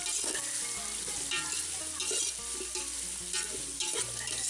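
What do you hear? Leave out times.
Sliced onions frying in mustard oil in an aluminium pot, sizzling steadily as they are sautéed until soft. A steel spoon stirs them, with repeated clicks and scrapes of the spoon against the pot.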